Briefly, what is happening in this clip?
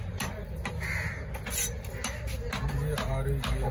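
Long fish-cutting knife chopping a large fish into steak pieces on a wooden log block.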